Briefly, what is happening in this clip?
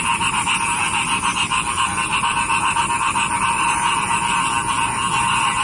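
A dense chorus of many frogs calling at once, a continuous pulsing drone that holds steady throughout, with a thin steady high-pitched band above it.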